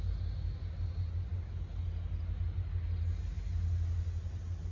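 Steady low rumble of a nearby large vehicle engine running, with no change in pitch.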